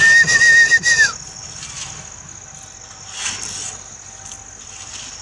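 Insects chirring in a steady high drone. Near the start a loud high held note lasts just over a second and drops in pitch as it ends.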